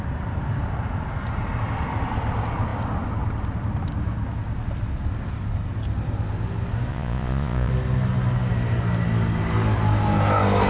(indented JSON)
{
  "title": "leipzig lindenau, odermannstraße, nahe dem npd-bureau.",
  "date": "2011-09-15 13:12:00",
  "description": "in der odermannstraße vor einem geheimnisvollen blechzaun in der nähe des npd-bureaus. autos, straßenbahnen...",
  "latitude": "51.34",
  "longitude": "12.33",
  "altitude": "113",
  "timezone": "Europe/Berlin"
}